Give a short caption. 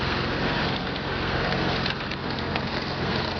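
Heavy ground-protection mats scraping and knocking as they are dragged and lifted on asphalt, over a heavy vehicle's engine running.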